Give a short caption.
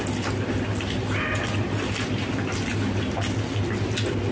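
Wet squelching and smacking of bare hands mixing and scooping rice with egg omelette curry, with chewing and lip-smacking, many short sharp clicks, over a steady low hum.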